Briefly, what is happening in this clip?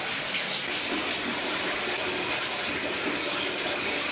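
Shower running: a steady, even hiss of water spraying and splashing in a bathtub.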